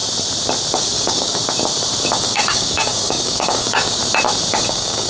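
Wooden spoon tapping and scraping against a ceramic bowl as dried chili powder is knocked out into a pan, giving irregular sharp clicks a few times a second over a steady high hiss.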